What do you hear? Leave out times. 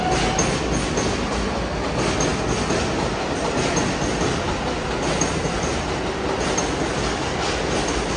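R188 subway train moving along the track.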